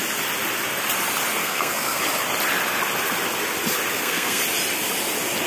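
Shallow creek water running steadily over a rock slab in a small cascade, a continuous even rush; the flow is not very strong.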